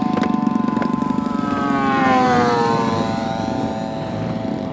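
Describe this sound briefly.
Propeller engine of a large-scale radio-controlled P-47 Thunderbolt model on the ground.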